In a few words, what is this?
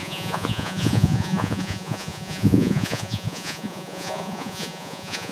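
bird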